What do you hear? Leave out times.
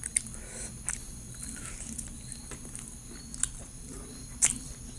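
A person chewing chicken and rice close to the microphone.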